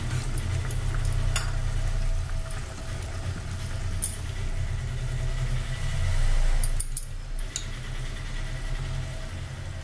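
Steady low rumble of an open pressure cooker of rice, vegetables and hot water heating on a gas burner, with a few light clicks of a steel spoon against the pot.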